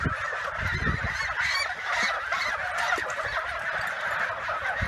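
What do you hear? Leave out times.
A flock of domestic geese honking, many calls overlapping into one dense, unbroken chorus.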